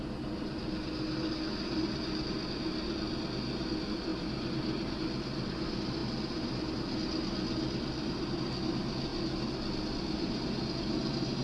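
Model railroad diesel locomotive running slowly with a single car, giving a steady diesel engine drone with a high whine over it.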